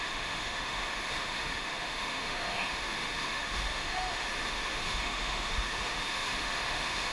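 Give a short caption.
A motorboat running steadily under way.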